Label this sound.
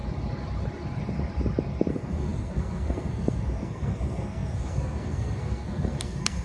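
ambient rumble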